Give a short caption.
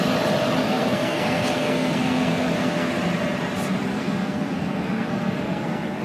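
City bus engine running as the bus pulls away from the stop.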